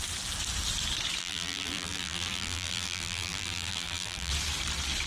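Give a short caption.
Raw chicken pieces sizzling in hot olive oil in a camping frying pan.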